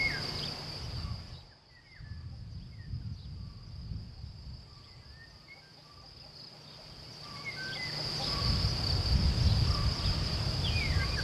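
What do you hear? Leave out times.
Field ambience dominated by a steady, high-pitched, cricket-like insect trill.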